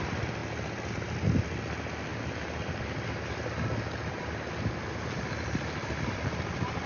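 Steady low hum of a moored search-and-rescue ship's machinery running, under a noisy wash, with a few low thumps, the loudest about a second in.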